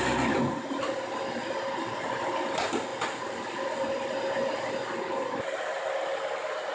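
Vacuum cleaner running with a steady whirr. Its deep low hum drops away about half a second in, and two or three short knocks come near the middle.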